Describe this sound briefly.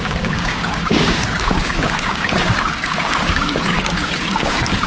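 Creek water running steadily over rocks, with scattered light knocks close by.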